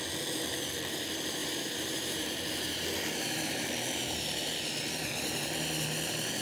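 Electric mixer running steadily, working butter into flour, egg and brown sugar for an apple pie dough. It switches off abruptly near the end.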